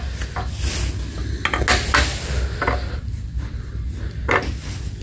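A few scattered light clicks and taps from small objects being handled, over a faint low hum.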